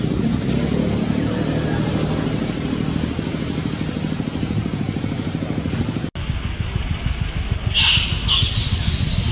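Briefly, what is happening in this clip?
Steady low rumble of distant motor traffic.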